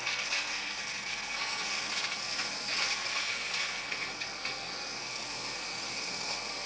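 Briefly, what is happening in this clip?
Colloid mill running steadily with a constant motor drone.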